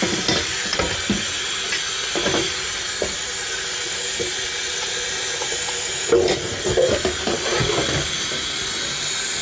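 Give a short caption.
Kitchen faucet running, pouring water into a metal bowl in a stainless steel sink, with a few knocks.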